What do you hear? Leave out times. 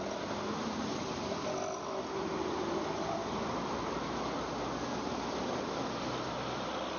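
Road traffic on a steep, wet hill road: a heavy container truck's diesel engine drones as it pulls slowly uphill, while cars and a motorcycle pass.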